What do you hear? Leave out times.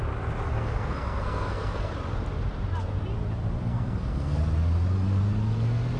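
City traffic rumble on a riverside road.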